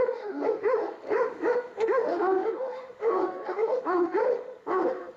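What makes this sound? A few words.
dog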